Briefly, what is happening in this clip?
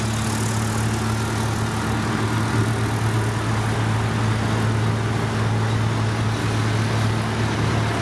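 Diesel engines of a paving machine and a dump truck running steadily with a deep, even hum while laying base course.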